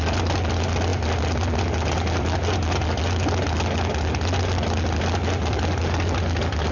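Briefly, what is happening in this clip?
Supercharged 541-cubic-inch Hemi V8 running steadily on an engine stand, its exhaust coming straight out of open long-tube headers.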